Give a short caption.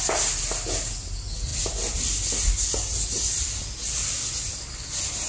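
Soft rustling and scattered light clicks of cut grass being handled on gravel, over a steady high hiss.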